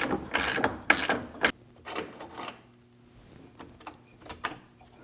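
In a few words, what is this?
ratchet wrench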